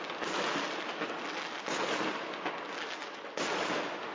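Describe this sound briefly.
Aerial fireworks going off without a break.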